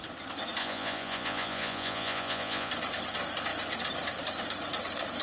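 Tractor-drawn reaper binder cutting wheat: the tractor's engine running steadily under a fast, continuous clatter from the cutting and binding mechanism.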